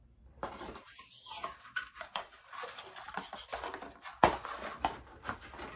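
Rustling of packaging as Dyson Airwrap attachments and their wrapping are handled, starting about half a second in. Small clicks and knocks run through it, with one sharp click about four and a half seconds in.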